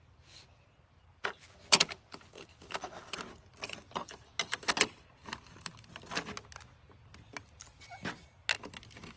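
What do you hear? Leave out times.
Chunky plastic building-block toy car pieces clicking and knocking as they are pressed together and handled on a plastic table: an irregular string of short clicks.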